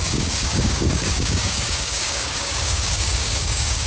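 Small dry seeds swirling and sliding across a woven bamboo winnowing tray as it is shaken, a steady rustling hiss.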